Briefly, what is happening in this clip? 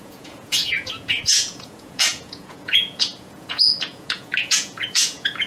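Budgerigar chirping.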